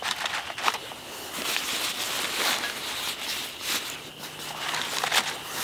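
Close rustling and crackling from handling and shifting in dry brush, irregular and loudest in the foreground, over a steady high-pitched trilling chorus of spring frogs in the background.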